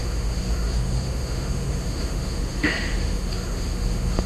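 Crickets chirping in a steady, even rhythm of about four chirps a second, over a faint low rumble.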